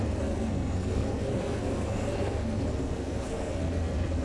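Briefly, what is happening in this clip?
Sherp all-terrain vehicle's diesel engine running under way across bog, heard from inside the cab.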